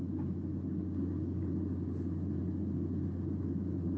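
A steady low hum with a faint rumble of background room noise under it, unchanging throughout.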